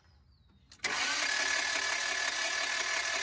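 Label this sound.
car starter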